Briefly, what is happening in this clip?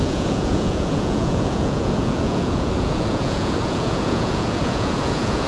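Surf breaking and washing in over the shallows, a steady rushing that swells a few times as waves come in, with wind buffeting the microphone.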